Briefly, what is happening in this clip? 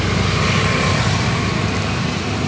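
Street traffic: vehicle engines running and passing close by, with a continuous road rumble that swells and eases.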